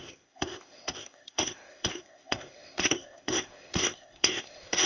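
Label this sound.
digging tool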